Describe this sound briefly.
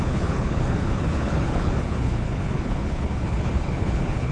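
Wind buffeting the microphone of a Bajaj Dominar 400 motorcycle on the move, with its engine running beneath; a steady, dense rush, heaviest in the low end.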